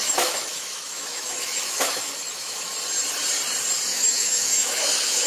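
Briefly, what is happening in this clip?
Cordless stick vacuum cleaner running with a steady high whine.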